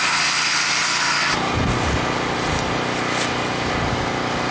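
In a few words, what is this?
machinery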